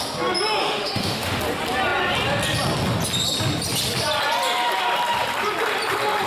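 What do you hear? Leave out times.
Basketball game sounds echoing in a gymnasium: a ball dribbling on the wooden court under continual shouting and chatter from players and spectators.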